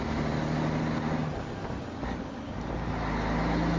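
Scania 143 truck's V8 diesel engine running under way. Its steady note dips about one and a half seconds in, then builds again, slightly higher and louder.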